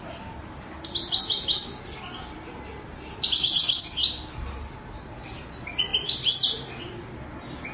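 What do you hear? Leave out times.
Moroccan 'widani' European goldfinch singing.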